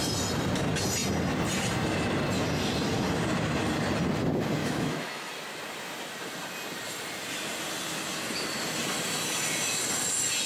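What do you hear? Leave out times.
Freight train rolling by, its steel wheels squealing thin and high against the rails.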